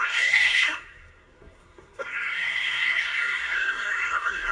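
Domestic cat meowing: a call that rises in pitch and ends about a second in, then a long, drawn-out meow starting about two seconds in.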